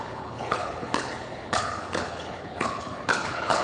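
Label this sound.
pickleball paddle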